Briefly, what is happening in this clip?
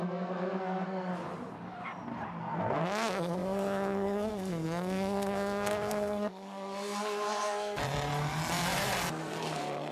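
Subaru Impreza rally car's turbocharged flat-four engine revving hard while the car is drifted, its pitch rising and falling with each throttle blip, with tyre squeal. The sound changes abruptly several times as it switches between inside the cabin and outside the car.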